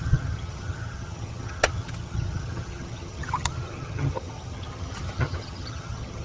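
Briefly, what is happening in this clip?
Outdoor ambience: faint bird calls repeat in the background over a low, uneven rumble.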